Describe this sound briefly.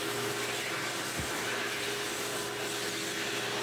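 2021 World Dryer SMARTdri Plus high-speed hand dryer running at full blast, a loud rush of air over a steady motor whine.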